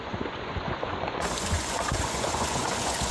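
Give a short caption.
Rain falling on the mangrove swamp's water and leaves: a steady patter and crackle of many small, irregular drops.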